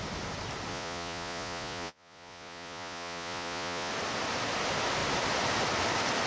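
Steady rain hiss. It cuts out abruptly about two seconds in, then fades back in and slowly grows louder.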